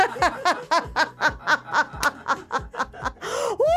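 Hearty laughter-yoga laughing in rapid 'ha-ha' pulses, about five a second, with a long rising-and-falling whoop near the end.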